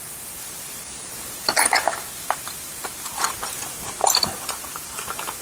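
Wooden colored pencils clicking and rattling against each other as a handful is sorted through: a few light clicks about one and a half seconds in, another cluster about four seconds in, otherwise near silence.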